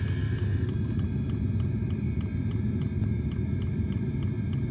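Chinese diesel heater running under a minivan: a steady low combustion and blower rumble, with faint regular ticks about two and a half times a second that fit the fuel dosing pump.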